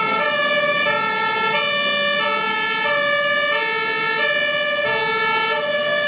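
Fire engine's two-tone siren, a high and a low note alternating about every half second, with a steady higher tone running under it.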